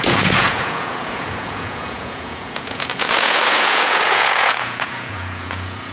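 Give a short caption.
Display fireworks firing.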